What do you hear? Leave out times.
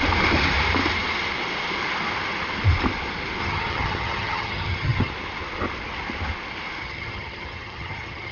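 Whitewater rapids rushing around a kayak, with scattered sharp knocks and splashes from paddle strokes.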